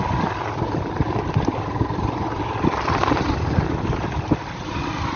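Motorcycle engine running steadily while riding over a bumpy dirt track, with frequent short knocks and rattles.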